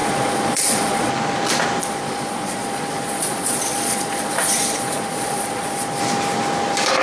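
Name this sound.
transmission gears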